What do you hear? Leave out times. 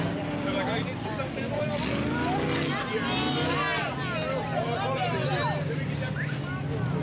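Engines of 4400-class off-road race cars revving up and down again and again, their pitch rising and falling as the cars work around the course, with voices mixed in.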